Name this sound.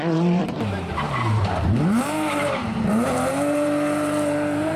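rally car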